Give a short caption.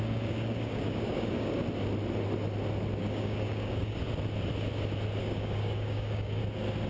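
Formula Basic single-seater race car's engine heard onboard at speed, its note holding fairly steady and climbing slowly.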